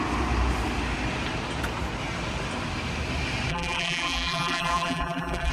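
Road traffic on a wet street: a steady low rumble, with a passing car's tyre hiss and engine swelling up about three and a half to four and a half seconds in and fading again.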